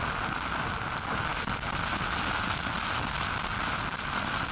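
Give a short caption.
Wind buffeting the microphone of a camera riding along a wet road, a steady loud rumble mixed with the hiss of tyres on wet tarmac and small ticks of rain drops.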